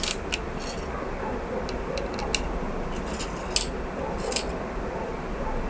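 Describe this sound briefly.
Scattered faint clicks and taps of a small box being handled in the hands.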